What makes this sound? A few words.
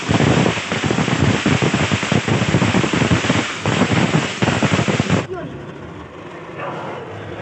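firework fountain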